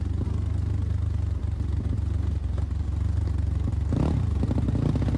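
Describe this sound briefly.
Dirt bike engines running as the bikes ride over a rough gravel track, with a steady low engine hum.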